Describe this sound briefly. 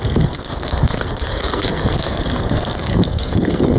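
Dry prairie grass burning: a dense crackle of many small pops over low rushing gusts of flame and wind.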